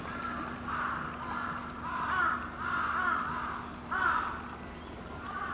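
A bird calling over and over in short, harsh calls, about one a second.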